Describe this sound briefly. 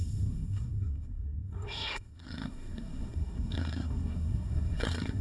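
Domestic cat purring steadily.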